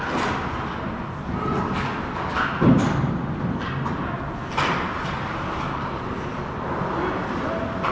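Hockey play: scattered sharp clacks of sticks and puck, with a heavier thud about three seconds in, over a steady background noise.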